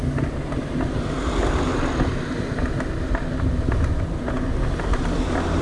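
Wind buffeting the microphone while riding a bicycle: a loud, steady low rumble with faint scattered ticks.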